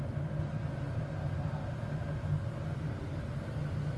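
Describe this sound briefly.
Steady low roar of a glass studio's gas-fired furnace and glory hole burners.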